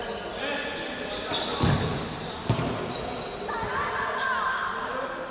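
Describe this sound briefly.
Futsal ball struck and bouncing on a hard indoor court.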